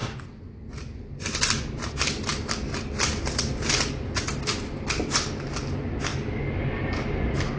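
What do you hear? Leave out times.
Plastic 3x3 speedcube being turned fast in a speedsolve: a rapid, uneven clacking of layers turning.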